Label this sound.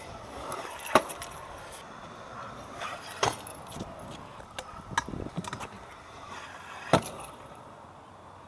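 scooter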